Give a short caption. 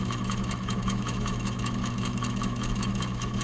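Tiny solar-powered pulse motor running: its magnet rotor on a pin rattles in the copper wire loops that hold it, giving a rapid, even clatter over a low steady hum that sounds a bit like a real engine idling. The hollow candle holder it sits on adds to the sound.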